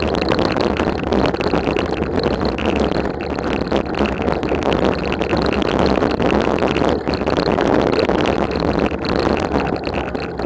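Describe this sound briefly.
Mountain bike riding over a snow-covered trail: a steady rumble and rattle from the ride.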